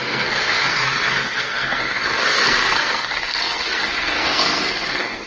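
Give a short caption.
Model railway locomotive running along the track.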